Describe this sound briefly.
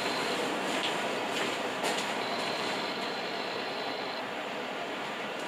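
Low, steady background noise with a few faint clicks and knocks; the angle grinder is not running.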